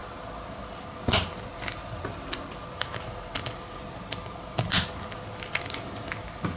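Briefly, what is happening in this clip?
Small Lego plastic pieces being handled and pressed together: faint clicks and ticks.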